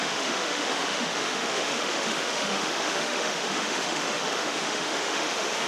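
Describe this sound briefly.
Rocky mountain creek running over boulders and riffles: a steady, even rush of water that does not change.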